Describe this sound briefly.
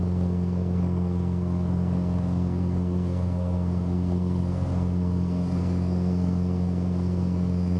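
Piper Cherokee Six's six-cylinder Lycoming engine and propeller at takeoff power, heard from inside the cabin: a loud, steady drone through the takeoff roll and climb-out.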